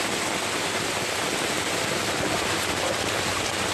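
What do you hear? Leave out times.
Heavy rain pouring steadily onto shallow floodwater covering a road: a dense, even hiss of drops splashing on the water's surface.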